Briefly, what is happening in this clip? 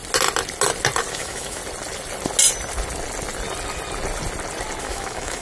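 A metal ladle in a pot of thick, fully cooked dal knocks against the aluminium pot.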